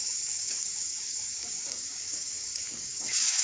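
Onion, spice and tomato purée mixture sizzling in hot oil in an aluminium frying pan, with a clink of the metal spoon against the pan near the start. About three seconds in, the sizzle turns louder and hissier as base gravy is ladled into the hot pan.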